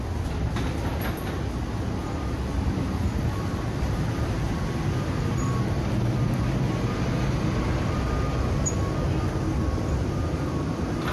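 Steady low rumble of an airport jet bridge beside a parked airliner during boarding.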